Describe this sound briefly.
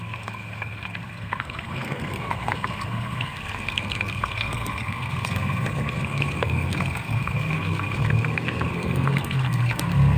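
Chicken wings frying in hot oil in a wok, sizzling with scattered sharp crackles and pops.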